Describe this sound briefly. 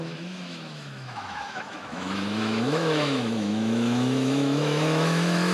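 Opel Astra and Opel Corsa rally cars driven hard past the camera one after another. Their engines rev up through the gears in repeated rising sweeps, each ended by a sharp drop at a shift or a lift off the throttle.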